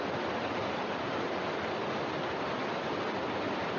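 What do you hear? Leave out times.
Small waterfall cascading over rocks into a pool: a steady, even rush of falling water.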